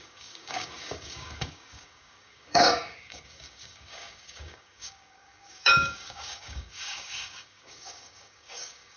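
Hands working and rubbing soft roti dough, with kitchen utensils knocked down on the work surface: a sharp knock about two and a half seconds in, the loudest sound, and a second knock with a short ringing clink about five and a half seconds in.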